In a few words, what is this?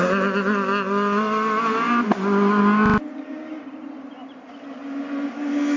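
rally car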